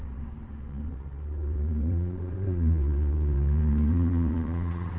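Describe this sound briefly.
Engine of a tuned (Stage 2+) Seat León FR accelerating, heard from inside the cabin.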